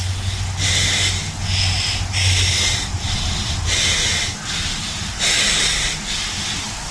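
A man breathing hard through the nose and mouth while holding a plank, about one sharp, airy breath every second and a half, over a steady low hum.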